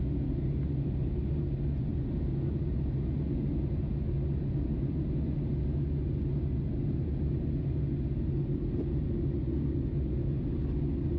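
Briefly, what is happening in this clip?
Steady cabin noise inside an Airbus A320neo on descent: a constant low engine drone and airflow rumble.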